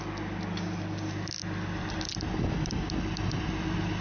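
Car engine and road noise heard from inside the cabin while driving at a steady speed, a steady low hum with a few light rattling clicks and a brief knock a little past halfway.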